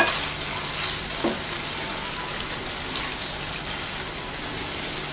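Chepa shutki bhuna, dried fish cooked down with onion in oil and now done, sizzling faintly in a nonstick pan as a spatula stirs it. Two light clicks sound near the start, over a steady fine crackle.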